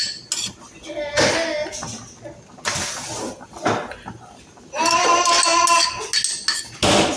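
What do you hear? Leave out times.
A metal spoon clinking and scraping against a bowl and a loaf pan as ketchup glaze is spooned onto meatloaf.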